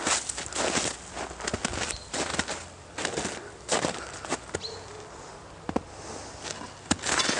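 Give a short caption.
Footsteps crunching and rustling through dry, matted grass, with irregular crackles.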